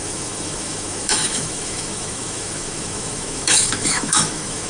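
Steel ladle clinking against a metal vessel of syrup: one clink about a second in, then a quick run of clinks and a sharp final clink near the end, each ringing briefly.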